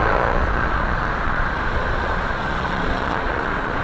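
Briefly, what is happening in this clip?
Boeing 747-400 freighter's four jet engines on a landing approach: steady loud jet noise with a high whine running through it.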